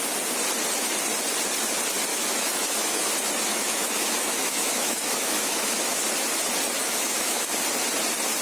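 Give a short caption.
Heavy rain mixed with hail pelting down in a loud, steady, unbroken rush.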